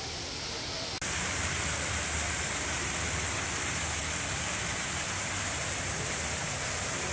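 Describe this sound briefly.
Steady rushing ambient noise with a low hum beneath it, in a large glass conservatory.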